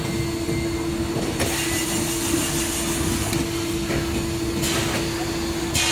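Cordless drill motor running steadily with a constant whine, turning an adjustable plastic pedestal's threaded column to unscrew it, with a sharp knock about six seconds in.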